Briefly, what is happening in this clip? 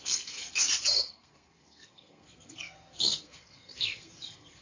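A flock of finches and other small cage birds in an aviary chirping and twittering almost without pause, many high, short calls overlapping, with now and then a sharp click or flutter.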